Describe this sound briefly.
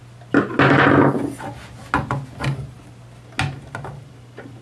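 Hands working on a vacuum-tube tuner's sheet-metal chassis on a wooden workbench: scattered clicks, knocks and rubbing.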